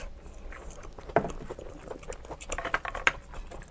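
Chewing a mouthful of steamed shellfish meat: a run of small wet clicks and smacks, two sharper ones about a second and a half and three seconds in.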